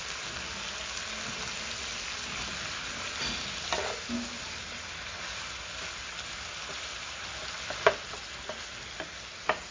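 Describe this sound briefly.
Minced pork and green vegetables sizzling steadily in a black enamel pan while a wooden spatula stirs them, knocking and scraping against the pan now and then.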